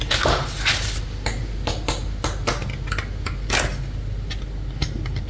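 Loose sheets of paper handled and shuffled: faint, irregular rustles and small ticks, the loudest about two thirds of half a second in.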